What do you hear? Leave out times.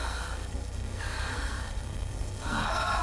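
A person breathing heavily, with several audible breaths and gasps.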